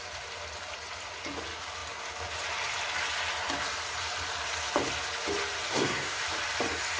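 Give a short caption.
Star fruit (kamrak) pieces sizzling in oil in a non-stick pan.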